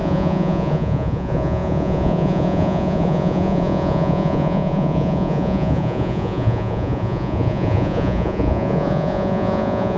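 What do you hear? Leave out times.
ATV engine running under load on a dirt trail.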